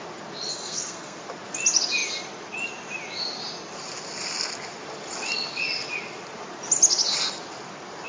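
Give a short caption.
Birds calling in the trees.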